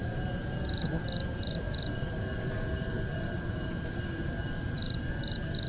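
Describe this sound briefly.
Steady high-pitched chorus of forest insects.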